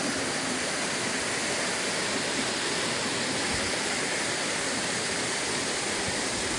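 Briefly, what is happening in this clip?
A waterfall about 40 metres tall, its water rushing down a rock face in a steady, even rush.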